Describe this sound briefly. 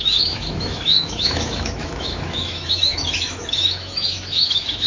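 Caged finches in a bird room chirping: a steady stream of short, high calls from many birds, with some wing fluttering.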